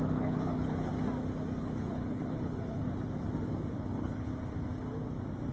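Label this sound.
tank engine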